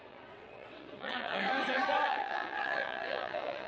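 Crowd chatter: many voices talking over one another, swelling louder about a second in.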